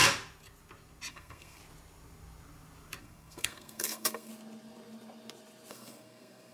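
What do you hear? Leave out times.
Small clicks, taps and light scraping of fingers handling small phone parts: the new home button and its flex cable being fitted into a Samsung Galaxy S7 Edge's metal mid-frame.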